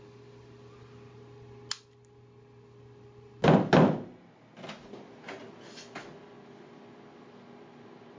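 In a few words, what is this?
door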